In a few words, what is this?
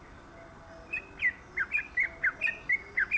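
leafbird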